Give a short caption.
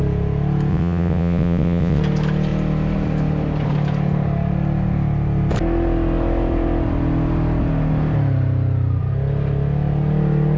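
Side-by-side UTV engine running as it drives a dirt trail, its pitch stepping down and up several times with the throttle.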